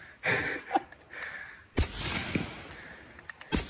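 Two suppressed 9mm pistol shots through a Microtech Defense Industries R2K9 suppressor, about two seconds apart. The can is in its short K configuration, run wet with 147-grain rounds. Each sharp report is followed by a decaying echo rolling back from the surrounding terrain.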